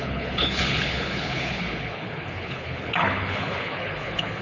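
Steel spline sleeves knocking against the gearbox output shafts of a conical twin-screw extruder as they are fitted by hand: a few sharp metallic knocks, the loudest about three seconds in, over a steady low hum.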